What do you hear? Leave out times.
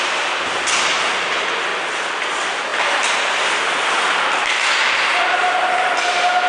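Ice hockey play in a large, echoing rink: sharp clacks and thuds of sticks, puck and bodies against the boards, scattered through a steady din of spectators' voices and shouts.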